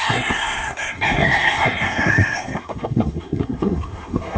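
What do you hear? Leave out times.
Several roosters crowing again and again, some crows overlapping, with clucking in between.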